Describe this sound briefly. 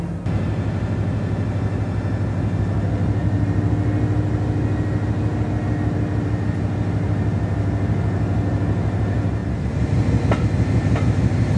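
Class 56 locomotive's Ruston Paxman diesel engine under power as the train accelerates.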